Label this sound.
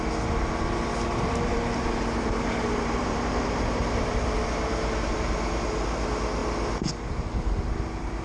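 crane engine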